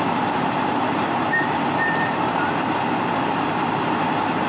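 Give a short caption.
Heavy recovery truck's diesel engine running steadily at a constant speed.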